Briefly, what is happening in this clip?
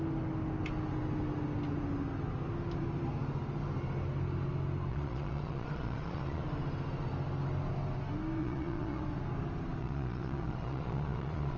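Deutz-Fahr 6185 TTV tractor's six-cylinder diesel running steadily under load, heard from inside the cab, with faint whines that rise and fall in pitch.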